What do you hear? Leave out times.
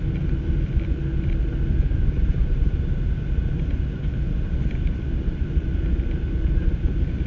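Cabin noise of a Ryanair Boeing 737-800 taxiing after landing: a steady deep rumble with a steady high whine from the engines running through it, and a few faint ticks.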